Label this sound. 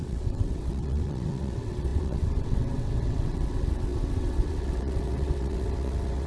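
car engine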